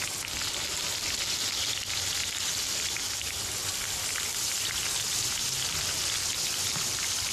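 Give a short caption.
Chunks of meat frying in hot fat in a large steel wok: a steady sizzle sprinkled with many small crackles and pops, over a low steady hum.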